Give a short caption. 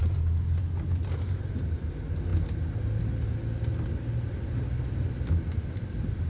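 Steady low rumble of a car driving on wet roads, heard from inside the cabin, with a few faint ticks now and then.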